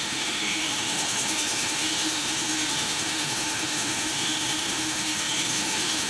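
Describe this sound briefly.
Trumpf 6050 CNC laser cutting machine cutting steel plate: a steady hiss of the cut with a faint hum from the machine.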